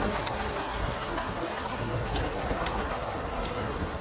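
Steady rush of a shallow river running over rocks, with a hooked brown trout splashing at the surface and short sharp ticks scattered through it.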